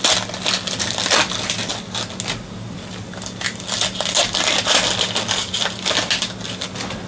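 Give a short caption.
Foil wrappers of baseball card packs being torn open and crumpled by hand.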